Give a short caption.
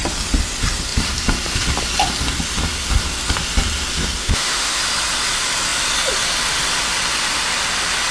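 Cut apples sizzling as they are stir-fried in a frying pan to drive off their juice, with occasional knocks and scrapes from stirring.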